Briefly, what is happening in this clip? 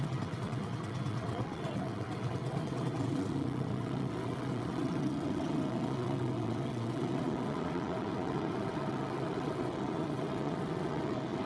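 Fire engines' motors running steadily under a dense, even rushing noise.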